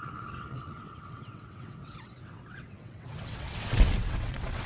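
Leopard dropping from a tree onto an impala: a rush of noise builds about three seconds in, then a heavy thud at about four seconds as it hits, followed by scuffling in dry grass and dust. Before the attack there is a steady high tone with faint bird chirps.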